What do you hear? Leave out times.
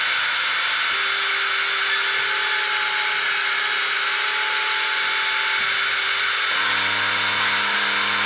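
Home-built CNC drilling machine running while it drills holes in a printed circuit board: a steady whir from the drill spindle, with humming tones that shift a few times as the machine's motors move.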